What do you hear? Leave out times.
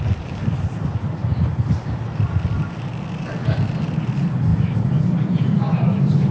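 Steady low rumble of the Falcon 9 first stage's nine Merlin 1D engines during ascent, with faint voices in the background.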